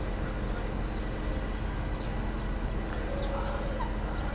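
Steady background noise, like distant traffic, with a few short high-pitched chirps starting about three seconds in.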